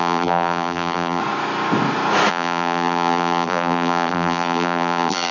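A few scattered knocks and bumps on wooden wall framing over a steady hum.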